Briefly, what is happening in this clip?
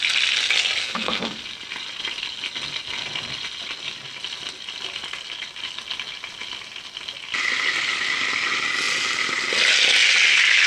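Meat pirozhki frying in hot oil in a frying pan.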